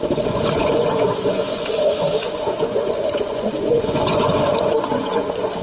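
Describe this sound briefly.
Scuba diver breathing through a regulator, heard underwater.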